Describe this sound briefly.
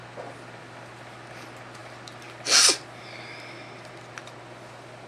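Electric fan running on low with a steady hum.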